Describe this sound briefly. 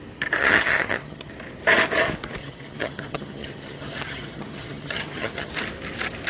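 Broom and dustpan sweeping burnt debris off wet asphalt.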